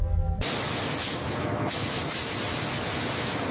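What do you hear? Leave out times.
Compressed-air paint spray gun hissing steadily as it sprays coating, with a few brief sharp clicks along the way.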